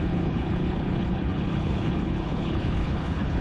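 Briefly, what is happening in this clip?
City road traffic heard during a drive: steady engine and road noise.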